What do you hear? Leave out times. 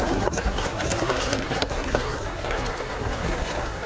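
Wind buffeting the microphone of a camera on a mountain bike riding downhill, with the tyres rumbling over rough trail and frequent small knocks and rattles from the bike.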